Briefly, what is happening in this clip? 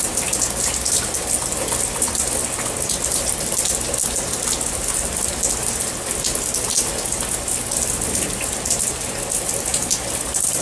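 Rain falling steadily, with many close drips and drops ticking.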